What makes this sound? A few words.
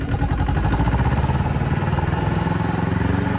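tractor engine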